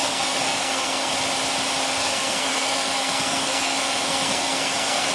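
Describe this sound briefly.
Dell Dimension E521's BTX CPU cooling fan running at high speed under full CPU load: a steady rush of air with a constant humming tone in it.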